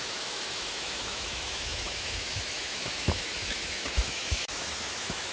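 Steady rushing of a mountain waterfall, an even hiss with no change in level. A few soft low knocks come in the second half.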